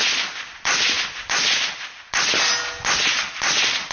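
Mk 18 AR-15 carbine in 5.56 firing a string of seven single shots, about one every half second to a second, each crack trailing off before the next.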